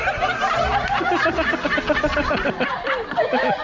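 People laughing in a long run of short, quick bursts.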